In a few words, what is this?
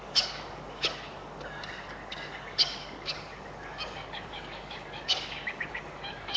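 animal call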